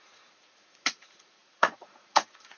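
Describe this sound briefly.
Sharp knocks or taps, about a dozen, coming at uneven intervals.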